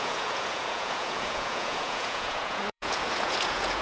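Steady wash of small waves over a rocky cobble shore, an even hiss with no calls or voices. It cuts out for a moment about three seconds in, then carries on.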